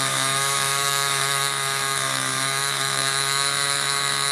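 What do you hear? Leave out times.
Enya SS30 two-stroke glow engine running on a test stand with its propeller turning.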